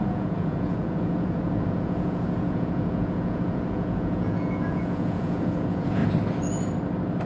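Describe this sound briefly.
Mercedes-Benz Citaro C2 city bus idling at a stop.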